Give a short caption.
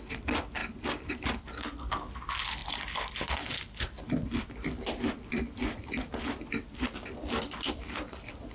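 Close-miked chewing of a flaky cream-filled pastry: soft crunches and many small mouth clicks.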